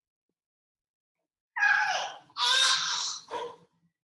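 A woman breathing hard through dumbbell deadlift repetitions: three loud, breathy exhalations in quick succession, beginning a little before halfway in.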